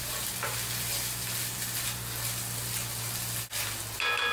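Chorizo frying in a little oil in a hot Dutch oven, a steady sizzle. Near the end a utensil starts scraping and clinking against the metal pot as the chorizo is stirred.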